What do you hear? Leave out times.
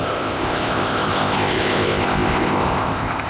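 Light box-bodied rescue truck driving past.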